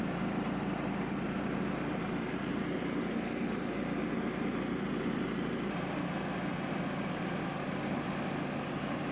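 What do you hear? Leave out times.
Woodland Mills band sawmill's gasoline engine running steadily at throttle while its band blade cuts lengthwise through a log.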